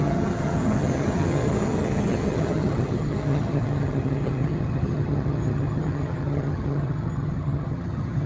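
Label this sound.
train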